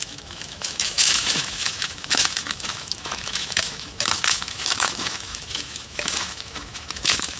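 Dry twigs and leaf litter crackling and rustling as they are broken off and gathered by hand, with three loud sharp snaps spread through it.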